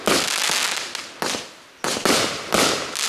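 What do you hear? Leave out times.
Multi-shot consumer fireworks battery (PP2043) firing shot after shot.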